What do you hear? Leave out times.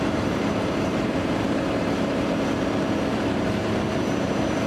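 Bucket truck's engine running steadily to drive the Altec AA755 aerial lift's hydraulic pump as the boom is operated from the bucket: an even mechanical drone with several held tones that waver slightly in pitch.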